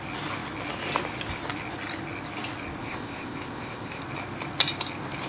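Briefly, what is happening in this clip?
Scattered light clicks and clinks of metal binder clips and a zipper pull being handled while fabric lining is smoothed and clipped in place.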